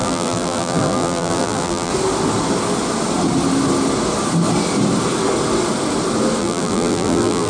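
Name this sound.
steam locomotive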